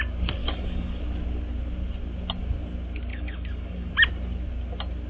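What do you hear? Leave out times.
Songbirds chirping: short high calls scattered throughout, some in quick runs, over a steady low hum.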